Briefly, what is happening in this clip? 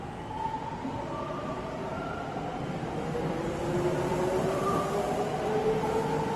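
Kintetsu electric train accelerating beside an underground platform.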